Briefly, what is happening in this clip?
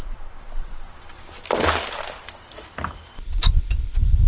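Somewhat dry foundry molding sand shoveled onto a plastic tarp.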